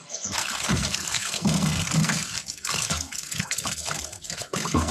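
Water splashing and sloshing in a bucket as a mesh keepnet holding freshly caught perch is moved around in it. The splashing is irregular and continuous, with short knocks, starting about half a second in.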